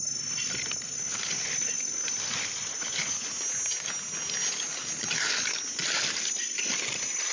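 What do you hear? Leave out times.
A stick scraping and poking through dry leaf litter and soil, making irregular rustles and scratches.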